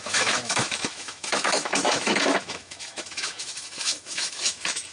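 Quick, irregular slaps and taps, in a dense run about two seconds in and thinning out after: a freshly landed kokanee flopping on the snow-covered ice.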